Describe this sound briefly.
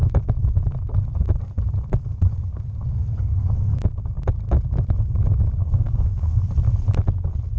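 A bicycle ridden over a rough towpath, heard through a bike-mounted action camera: a steady low rumble, with frequent sharp knocks and rattles as the bike and camera mount jolt over the uneven surface.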